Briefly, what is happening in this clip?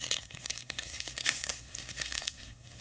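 Leaves rustling and twigs crackling in a run of irregular small snaps and crunches as a giraffe browses, stripping leaves from a tree.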